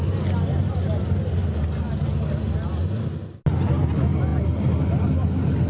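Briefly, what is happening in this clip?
Drag-racing car engines running at a drag strip with crowd voices.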